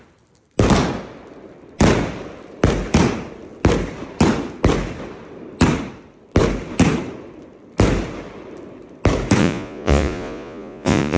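Argento Leviathan 100-shot 30 mm firework cake firing: a run of about twenty sharp bangs at uneven spacing, roughly one and a half a second, each dying away in a short fading tail.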